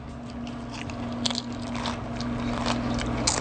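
Tortilla chip loaded with queso being bitten and chewed: a string of short crisp crunches over a steady low hum.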